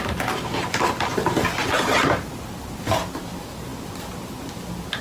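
Rustling and light clicks of a makeup palette and its packaging being picked up and handled, lasting about two seconds, then a couple of single soft taps over quiet room tone.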